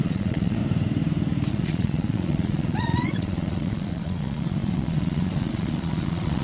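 Steady low hum with a fine regular pulse, like a small engine idling, under a steady high insect drone. About two and a half seconds in there is one short, rising, whistle-like animal call.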